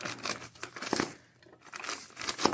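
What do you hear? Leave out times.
Plastic wrapping crinkling and a small cardboard box being handled as a drill chuck is unpacked, in uneven bursts of rustling.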